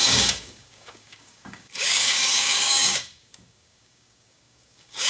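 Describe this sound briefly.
Cordless drill with a 5.5 mm twist bit drilling holes into the wall for wall anchors.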